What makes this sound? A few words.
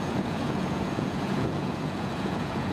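helicopter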